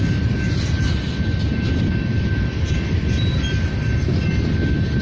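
Loaded tank cars of a freight oil train rolling past, a steady low rumble of wheels on the rails.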